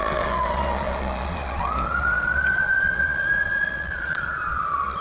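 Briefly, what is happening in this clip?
Emergency-vehicle siren in wail mode: each cycle rises quickly, holds high.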